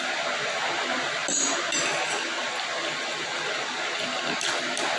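Fork and knife clinking against an amber glass plate: one sharp clink about one and a half seconds in, a lighter one just after, and two faint taps near the end.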